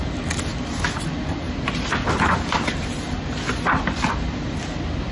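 A hardcover picture book being opened and its pages turned: a scatter of short paper rustles and soft taps, the loudest about one and a half and three and a half seconds in.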